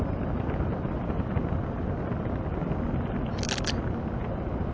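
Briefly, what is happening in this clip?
Steady road, engine and wind noise in a lorry cab cruising at about 46 mph.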